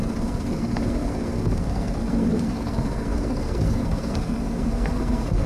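Fishing boat's motor running steadily at trolling speed, a continuous low rumble with faint light ticks over it.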